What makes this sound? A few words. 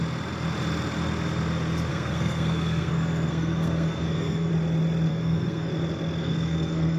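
road roller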